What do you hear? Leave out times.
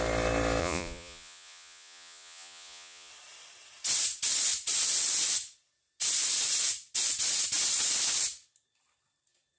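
Mastercraft 8-gallon air compressor's motor and pump running steadily.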